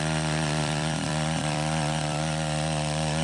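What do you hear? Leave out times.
Small gasoline engine of a CY80 mini garden tiller running steadily as its tines churn the soil.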